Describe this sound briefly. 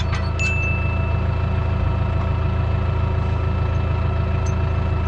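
Tractor engine idling steadily.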